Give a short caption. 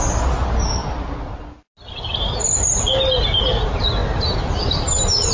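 Wild birds chirping and singing, many short calls overlapping, over a faint low background rumble.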